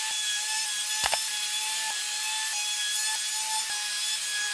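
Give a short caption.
Miter saw motor running.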